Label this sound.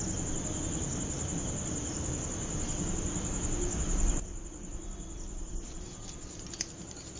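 cricket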